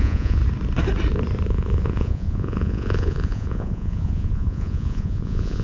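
Cat purring steadily as its head and neck are stroked, with light rustling of fur under the hand.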